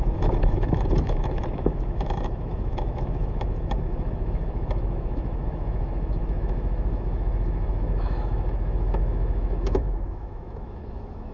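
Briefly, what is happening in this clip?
Honda PCX125 scooter riding along, its single-cylinder engine, road noise and wind on the mounted camera's microphone making a steady low rumble, with scattered small clicks and rattles.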